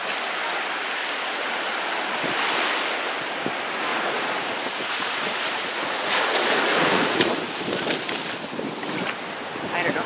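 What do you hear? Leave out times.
Ocean surf washing in on a sandy beach, swelling louder a few times, with wind buffeting the microphone.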